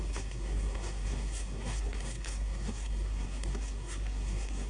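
A pen writing on a paper worksheet: faint, quick scratching strokes of the tip on the paper as words are written out.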